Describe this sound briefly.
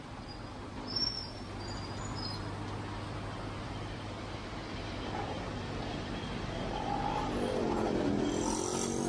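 Steady low rumble of a running motor vehicle and road traffic, growing louder through the stretch.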